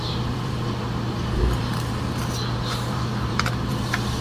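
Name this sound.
film cartridge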